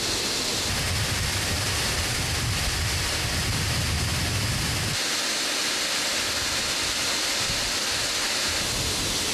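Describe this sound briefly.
Steady noise that shifts at each shot change.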